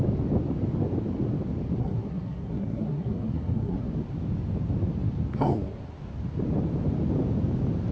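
Strong wind buffeting the microphone: a gusty low rumble that cuts in suddenly at the start and eases briefly about two-thirds of the way through.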